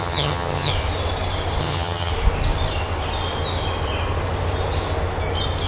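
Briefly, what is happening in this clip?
Wetland field recording.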